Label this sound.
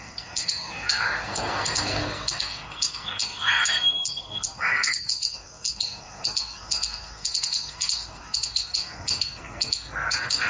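squirrel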